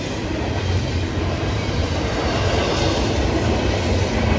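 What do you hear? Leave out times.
Double-stack intermodal freight train's loaded well cars rolling past close by: a steady, loud rumble of steel wheels on the rails, with clattering over the rail joints and occasional faint wheel squeal.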